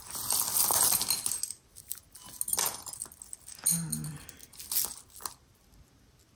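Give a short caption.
Costume jewelry chains jangling and clinking together as they are handled and untangled, with rustling and crinkling mixed in. It comes in bursts.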